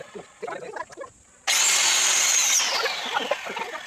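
Small handheld electric circular saw run for about a second with an abrupt start, then winding down with a falling whine. Light knocks of wood blocks being handled come before it.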